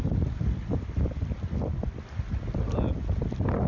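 Wind buffeting the microphone in uneven gusts, a heavy low rumble, with small waves washing onto the shore.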